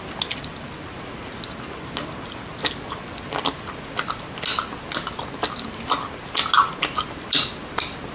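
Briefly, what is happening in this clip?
Chewing of large gummy worm jelly candies.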